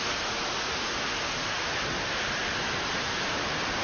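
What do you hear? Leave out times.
Steady, loud wind roar on a phone microphone carried by a passenger on a fast-moving motorcycle.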